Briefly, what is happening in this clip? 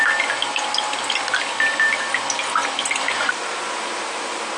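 Filtered water running from the neck of a homemade two-liter bottle water filter into a glass.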